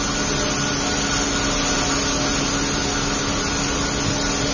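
Gas stove burner flame hissing steadily, with a faint steady low hum underneath.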